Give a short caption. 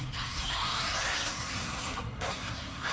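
Electric RC car's motor whining, rising in pitch each time it accelerates, over and over, with a steady low hum underneath.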